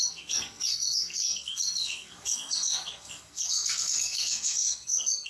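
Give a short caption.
European goldfinches singing, a busy, continuous twittering of quick high chirps and trills from several birds.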